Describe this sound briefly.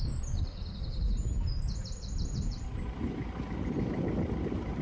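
Songbirds singing in repeated short trills over a loud, steady low rumble.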